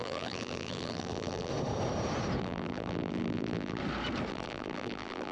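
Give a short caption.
Arrma Felony RC car on 8S, heard from a camera mounted on the car.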